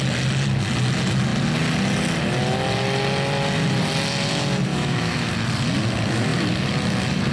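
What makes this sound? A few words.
car engine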